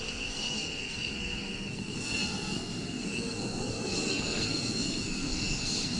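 F-15 Eagle's twin Pratt & Whitney F100 jet engines as the fighter rolls along the runway: a steady high turbine whine, falling slightly in pitch, over a low rumble.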